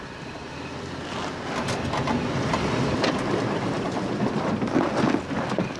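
Toyota 4Runner driving slowly over a rocky dirt track: its tyres crunching on gravel, with sharp pops and clicks of stones under the tyres. The crunching grows louder about one and a half seconds in as it passes close by.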